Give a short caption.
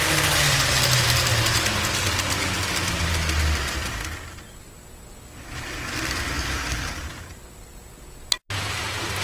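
A small electric motor whirring over a steady hiss.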